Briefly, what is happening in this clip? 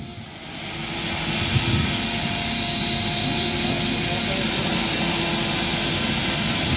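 Electric chainsaw cutting into a large log, running steadily.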